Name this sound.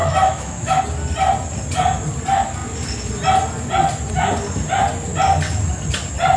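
dog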